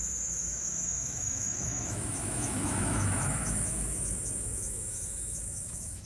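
A car passes on the road, its noise swelling to a peak about three seconds in and then fading away. Under it runs a steady high-pitched shrill whine that shifts pitch twice.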